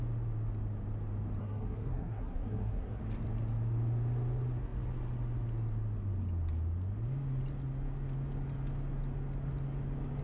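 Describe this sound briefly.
Mazda MX-5 RF's four-cylinder engine through a Cobalt aftermarket exhaust, driven under load with road noise.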